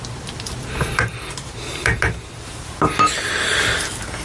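Cooking utensils clicking and tapping against a Trangia cook pot and a glass mixing bowl: about five sharp clicks, two of them in quick pairs. Near the end comes a soft scraping as a spoon scoops mashed potato.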